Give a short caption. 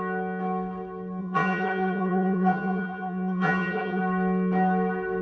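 Four-bell full peal of swinging bronze church bells tuned F♯–G♯–B–D♯ (Perner, 1981), ringing with overlapping strokes.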